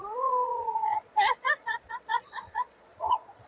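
A person's long drawn-out exclamation of surprise, followed by a run of laughter in short bursts, about six a second.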